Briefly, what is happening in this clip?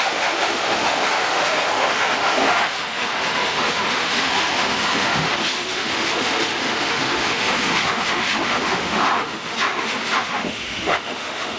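A high-velocity dog dryer blowing: a loud, steady rush of air whose level wavers as it is moved over the coat, blowing out the loose undercoat.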